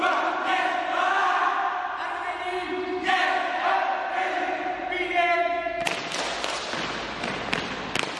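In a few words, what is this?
group chant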